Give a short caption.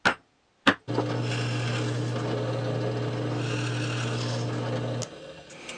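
Power saws cutting plywood, in several edited stretches. A few sharp knocks come first.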